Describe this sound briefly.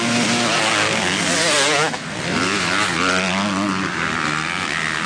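Several 250 cc dirt-bike engines racing on a dirt track, their pitch rising and falling over and over as the riders work the throttle through a corner.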